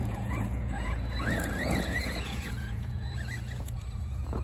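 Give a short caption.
Arrma Big Rock 3S RC monster truck's brushless electric motor whining, its pitch rising and falling as the throttle is worked, with bursts of tyres crunching over gravel.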